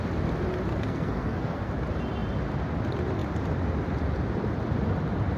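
Steady outdoor city noise: an even low rumble, like distant traffic mixed with wind on the microphone, with no distinct events standing out.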